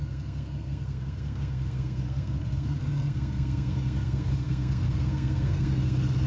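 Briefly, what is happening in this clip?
Benelli 750 Sei inline six-cylinder motorcycle engine idling steadily.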